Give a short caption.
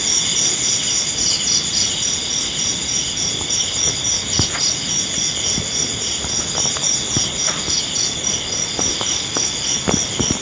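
Crickets and cicadas calling together in a steady night chorus, a fast, high-pitched pulsing trill that never stops.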